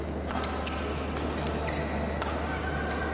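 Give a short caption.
Badminton rally in an indoor hall: a string of sharp racket strikes on the shuttlecock, with long squeaks of shoes on the court, over a steady hall hum.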